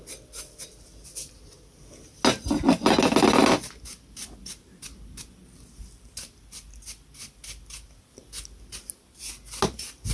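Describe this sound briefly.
Gloved hands handling and rubbing an ornate metal stove ring with a cloth.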